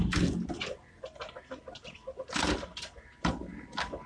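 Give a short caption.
Quail pecking and tearing at a locust on a dusty wooden cage floor: irregular sharp taps and crunches, some much louder than others.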